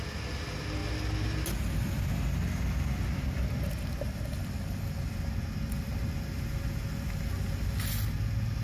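Diesel being pumped through a fuel-station nozzle into a backhoe loader's tank, with a steady low hum under the flow and the fuel foaming up near the top of the filler neck. A sharp click about one and a half seconds in and a short hiss near the end.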